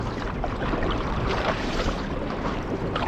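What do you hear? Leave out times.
Water lapping and trickling against a paddleboard on calm sea, with many small splashes and drips close by and a faint low rumble underneath.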